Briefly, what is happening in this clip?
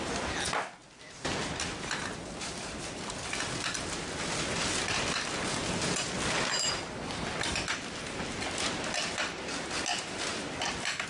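A wrench clinks and clicks against the nuts of threaded-rod clamps as they are tightened down on glued keel timbers, in irregular metallic ticks.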